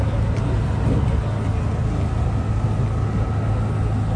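Outdoor market ambience: a steady low rumble with faint, indistinct voices in the background.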